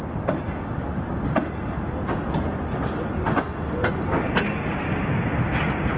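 Pakistan Railways passenger coaches rolling past as the train departs: a steady low rumble of wheels on rail with repeated sharp clicks as the wheels cross rail joints.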